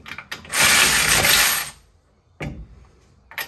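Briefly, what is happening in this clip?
Electric ratchet running in short bursts, tightening a ball joint nut on a truck's steering knuckle.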